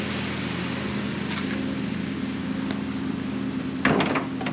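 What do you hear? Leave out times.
A steady low mechanical hum.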